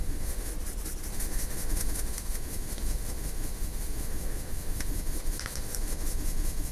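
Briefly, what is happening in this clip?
Chunky glitter shaken from a shaker bottle, rattling and pattering in a dense run of tiny ticks onto paper and a Mod Podge-coated stainless steel tumbler, with a few louder clicks.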